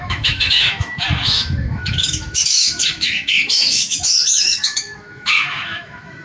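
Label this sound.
shrike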